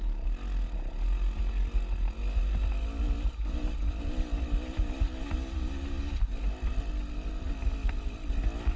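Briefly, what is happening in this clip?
Dirt bike engine running under changing throttle over rocky ground, with stones clattering and knocking under the tyres and a heavy low rumble throughout.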